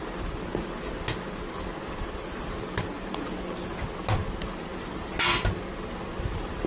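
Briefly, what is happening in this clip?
Hands kneading soft yeast dough in a stainless steel bowl.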